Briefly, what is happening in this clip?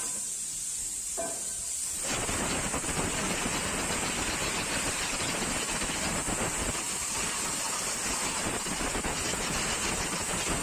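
Compressed-air blow gun hissing steadily as it blasts brake dust and dirt out of a car's rear drum brake, over the drum, shoes and backing plate.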